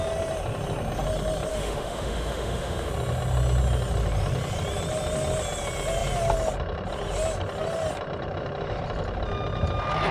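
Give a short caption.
Radio-controlled model truck's electric motors whining.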